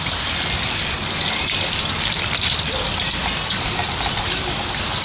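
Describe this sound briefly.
Raw sewage trickling and splashing from a leaking manhole as it runs over concrete and rocks, a steady running-water sound full of small irregular drips.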